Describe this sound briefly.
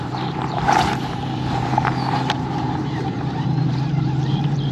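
Torqeedo electric kayak motor running with a steady hum, with a few sharp clicks and knocks as the rod and lure are handled and cast.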